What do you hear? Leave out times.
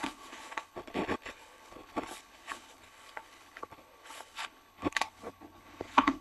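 Pages of a handmade tea-infused paper journal being leafed through and handled: a run of short, irregular papery rustles and flicks with small clicks.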